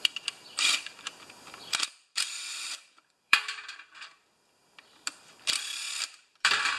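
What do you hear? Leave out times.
Cordless power driver with a 3/8 socket running in several short bursts, backing out the fasteners on a small-engine carburetor, with a few metal clicks of parts against a metal pan.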